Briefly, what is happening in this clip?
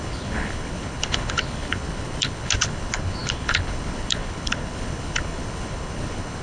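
Typing on a computer keyboard.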